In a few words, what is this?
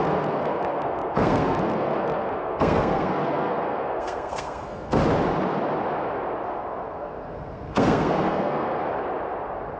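rifle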